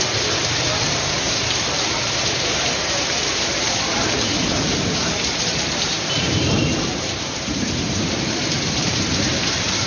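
Heavy rain pouring steadily, with low rolling thunder that swells about four and a half seconds in, is loudest a couple of seconds later and rumbles on for a few seconds more.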